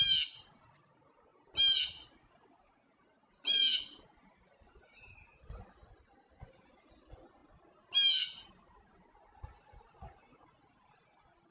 Sound effects > Animals
This is the sound of the blue jay that was in the tree near me, while I sat on a park bench.